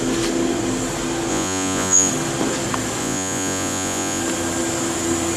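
Steady hum of a powered-up Haas Super MiniMill CNC vertical machining center: two low tones held level with a faint high whine over a hiss. A single light click a little over one and a half seconds in.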